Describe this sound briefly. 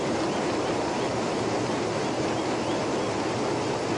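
Thousands of hand drums played at once as a continuous rumble, a dense steady roar with no clear beat.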